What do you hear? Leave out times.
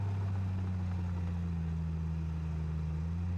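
Diesel engine of heavy earthmoving machinery running steadily, its pitch sagging briefly and recovering a few times as the load changes.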